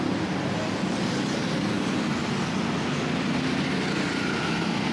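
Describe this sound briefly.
City street traffic noise.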